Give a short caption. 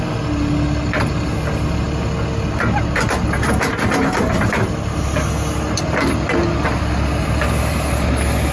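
Bradco 509 truck-mounted backhoe working.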